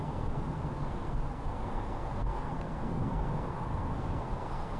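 Distant low rumble of an Airbus Beluga XL's twin Rolls-Royce Trent 700 turbofans passing overhead at cruising altitude, steady but wavering in strength.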